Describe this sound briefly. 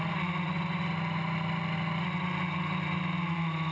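FPV quadcopter's motors and propellers buzzing steadily in flight, the pitch shifting up and down a little in small steps.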